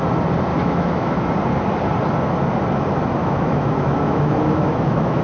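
A steady low engine drone with a faint hum, even and unchanging.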